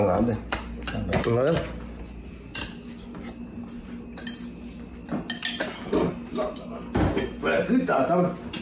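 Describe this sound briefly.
A metal spoon clinking and scraping against a ceramic bowl as clam meat is stirred in sauce, in many small irregular clicks.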